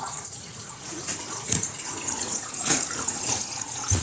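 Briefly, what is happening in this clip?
Wash water draining by gravity from a portable twin-tub washing machine through its drain hose into a bathroom sink.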